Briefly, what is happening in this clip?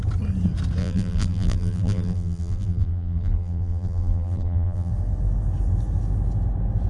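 Car driving slowly on a gravel track, heard from inside the cabin: a steady low rumble of engine and tyres, with scattered small ticks and crackles from the loose surface.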